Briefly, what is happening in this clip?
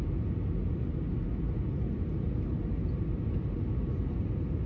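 Steady cabin noise inside an Airbus A320 on approach: a low rumble of the engines and rushing air, with a faint steady hum above it.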